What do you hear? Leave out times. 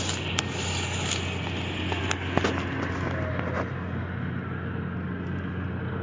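Heavy earth-moving machinery in a strip mine, running as a steady low mechanical drone.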